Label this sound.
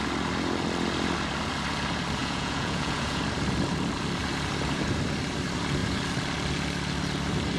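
aircraft engine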